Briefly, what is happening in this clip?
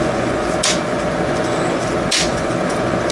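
Plastic display bezel of an HP Envy 15 laptop being handled and pressed onto the screen lid.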